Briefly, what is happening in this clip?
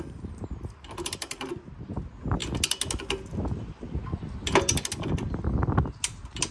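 Click-type torque wrench ratcheting on a spare tire carrier's mounting bolts.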